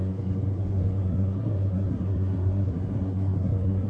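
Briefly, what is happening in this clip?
Steady drone of a tour aircraft's engine and airframe heard from inside the aircraft, an even low hum that does not change.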